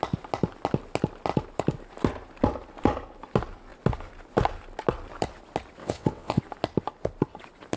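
A buckler shield bashed again and again against a splintered wooden post: a rapid run of sharp knocks, about four a second, with a few slower, heavier blows in the middle.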